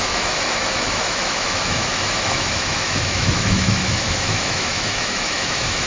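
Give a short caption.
SM42 diesel shunting locomotive running slowly: a steady hum and rush of its engine.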